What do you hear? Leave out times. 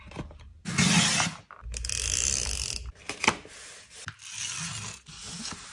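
Hands handling a hardcover sketchbook and loose paper close up: a run of taps and clicks.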